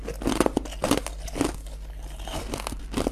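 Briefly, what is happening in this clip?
Close-miked eating sounds: rapid crisp crunching and chewing as a translucent green sweet is bitten.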